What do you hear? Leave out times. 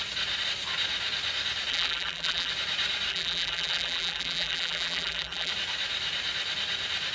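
SB7 spirit box sweeping through radio stations.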